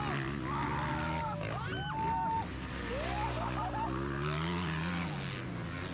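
Motocross bike engine running hard, its pitch rising and falling as the throttle is worked, with higher pitched whines sliding up and down over it.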